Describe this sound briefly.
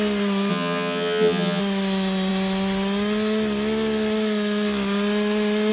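Husqvarna 365 X-Torq two-stroke chainsaw held at full throttle, ripping lengthwise along a pine log in a freehand milling cut. It runs steadily, its pitch sagging briefly now and then as the chain loads up in the wood.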